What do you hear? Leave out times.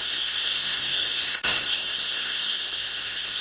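Homemade spark-gap Tesla coil running, its spark gap firing as it charges and discharges, giving a loud, steady hiss-like buzz that starts suddenly.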